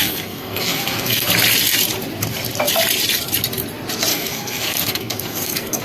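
Soaked biryani rice being tipped from a bowl into a pot of boiling water, with irregular clinks and scrapes of metal utensils and dishes.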